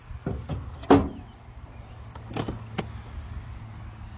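A handful of short clunks and knocks from metal engine parts being handled in an old car's engine bay, the loudest about a second in with a brief metallic ring, over a steady low hum.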